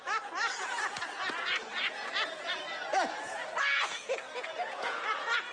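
An elderly woman laughing uncontrollably in repeated high-pitched giggles, with other people laughing along.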